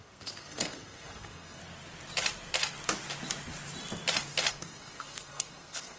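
Craft knife cutting a sheet of balsa wood: a string of sharp, irregular clicks and crackles, thickest in the middle stretch.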